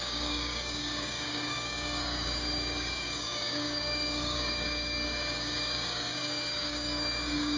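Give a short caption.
Table saw ripping a cherry board lengthwise along the fence, the blade cutting under steady load at an even feed rate.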